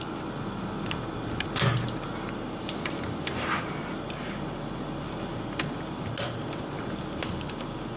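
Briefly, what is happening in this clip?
Scattered sharp clicks and scrapes of a steel pocket-knife tool prying a circuit board out of a snap-fit plastic housing.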